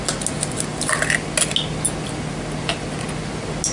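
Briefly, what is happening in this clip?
Eggshell halves clicking and crackling as an egg yolk is passed back and forth between them to separate it from the white.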